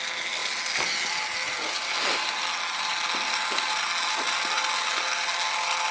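Two small electric gear motors of a homemade Arduino robot running steadily with a whirring gear drone, switched on by the battery pack, with a few soft knocks.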